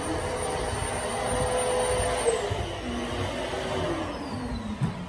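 An electric blower motor runs with a steady whine over rushing air, then switches off just under two and a half seconds in and winds down in a slowly falling whine.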